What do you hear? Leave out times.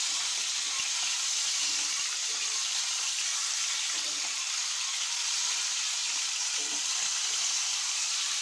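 Tilapia pieces shallow-frying in hot oil in a wok: a loud, steady sizzle. A spatula turns the pieces over, with a few light knocks and one sharp click against the pan late on.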